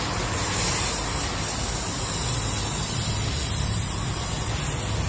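Welding on a car exhaust pipe, joining the centre muffler to the rear section: a steady hiss with a low rumble under it.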